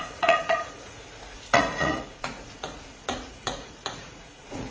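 A spoon knocking and scraping against metal pans while sautéed tomatoes are tipped out of a small pan into a larger one and stirred in. It comes as a run of sharp clicks, some with a short metallic ring, the loudest a little under two seconds in.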